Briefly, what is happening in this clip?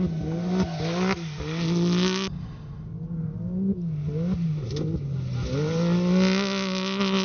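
Can-Am X3 race UTV's turbocharged three-cylinder engine at high revs.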